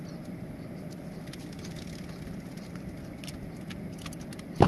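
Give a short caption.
Small hardware being handled by hand: scattered light clicks and taps of screws and 3D-printed plastic parts against a hand screwdriver and the work mat.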